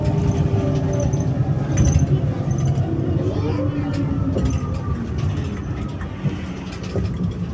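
Diesel engine of a Mercedes-Benz Conecto O345G articulated city bus running at idle: a deep steady rumble, with engine tones that slide upward briefly about three to four seconds in.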